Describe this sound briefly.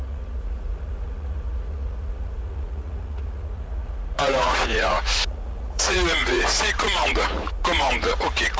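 Low steady drone of a Diamond DA40's piston engine idling, heard through the cockpit intercom recording, while the aircraft waits at the holding point.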